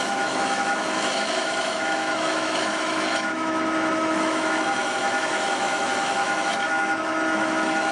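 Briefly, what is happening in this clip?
Wood lathe running while a gouge cuts into the face of a spinning wooden disc, shaving off wood.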